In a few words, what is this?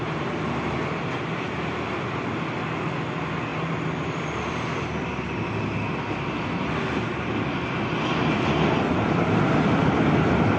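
combine harvester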